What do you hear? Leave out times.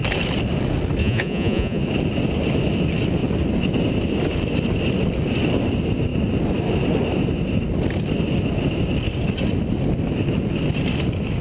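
Rushing wind on a helmet-mounted GoPro and mountain bike tyres rumbling over a dirt and grass trail at speed, with a few sharp knocks from bumps.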